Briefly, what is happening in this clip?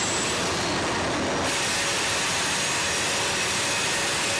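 A-10 Thunderbolt II's TF34 turbofan engines running on the ground.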